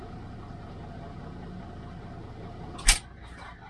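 Steady low hum of the truck's engine heard inside the cab, then a single loud thump about three seconds in.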